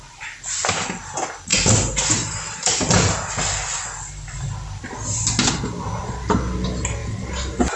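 Raw marinated pork rib pieces being laid and pressed by hand into a round metal baking pan: soft thuds and knocks of meat and hands against the pan, the two sharpest about two and three seconds in.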